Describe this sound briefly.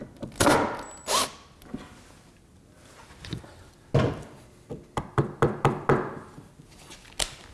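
Hand tapping the wooden fence of a table-saw crosscut sled.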